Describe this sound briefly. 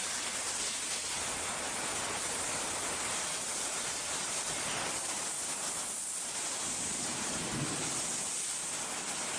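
Steady, even hiss of machinery running in a workshop, with no rhythm or change in level.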